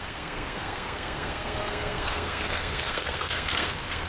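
Footsteps crunching through dry leaves and forest litter, irregular crackles from about two seconds in, over a steady hiss.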